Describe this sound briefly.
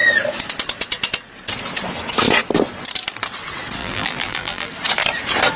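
Metal tools working on a rusty motorcycle.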